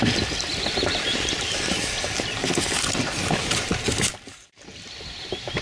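Scattered knocks and handling noises in an inflatable boat on the water. The sound drops out for a moment about four seconds in, then gives way to a quieter, steady hiss of wind over open water.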